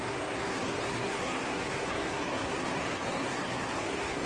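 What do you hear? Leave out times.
Heavy downpour: a steady hiss of rain falling on a water-covered paved driveway and garden plants.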